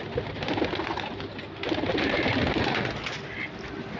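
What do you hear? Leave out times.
Domestic pigeons cooing.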